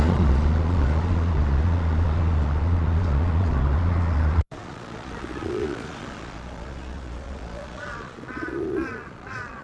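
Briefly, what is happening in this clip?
A train running past on an elevated track.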